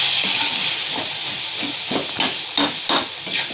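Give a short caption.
Metal spoon stirring softened, juicy tomato chutney in an iron kadhai, knocking and scraping against the pan over a steady sizzle of the mixture cooking in oil.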